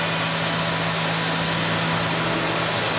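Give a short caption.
Tormach 770 CNC mill milling metal with an end mill: a steady spindle hum under a constant hiss of cutting.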